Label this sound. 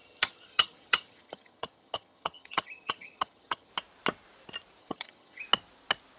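axe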